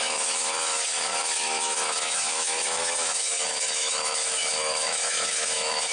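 Backpack brush cutter's small petrol engine running hard, its pitch rising and falling as a long steel blade cuts through undergrowth and small woody stems.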